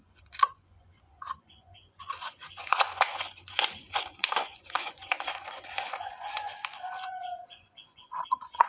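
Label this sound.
plastic cutting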